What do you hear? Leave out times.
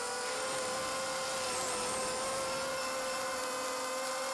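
Brushless motors (DYS BE1806) spinning 5045 propellers on a small FPV racing quadcopter, heard from the onboard camera in flight.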